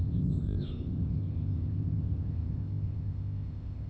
burg/wupper, westhausener straße: wald - the city, the country & me: forest
long grass rustling in the wind, birds, sound of cars and motorcycles from the nearby road
the city, the country & me: may 8, 2011